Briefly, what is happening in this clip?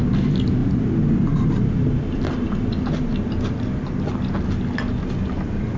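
Close-miked wet chewing and biting of spoonfuls of soft fruit (mango chunks and blueberries), with many small sharp mouth and spoon clicks throughout.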